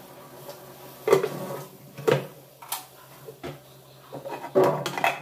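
Aluminium pressure cooker and its lid knocking and clinking against a stainless steel sink several times while the cooker is tipped to drain the water off boiled chickpeas. There is a quick cluster of clatters about four and a half seconds in.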